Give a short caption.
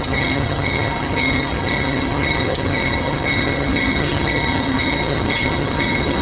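Diesel locomotives rumbling: Amtrak GE P42DC No. 184 pulling out of the station, its bell ringing in a steady beat that grows louder as it nears, over the idle of a waiting freight diesel.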